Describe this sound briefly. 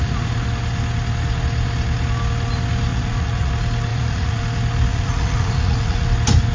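Cat 236D skid steer loader's diesel engine running steadily.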